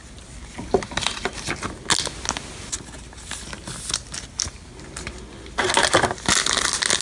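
Foil wrapper of a 2016 Panini Phoenix football card pack crinkling and tearing as it is opened, starting about five and a half seconds in. Before that come a few soft clicks and rustles of cards being handled.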